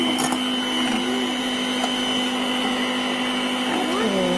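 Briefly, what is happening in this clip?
Electric hand mixer running steadily with a high whine.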